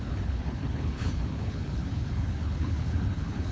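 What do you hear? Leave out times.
Freight train rolling past close by.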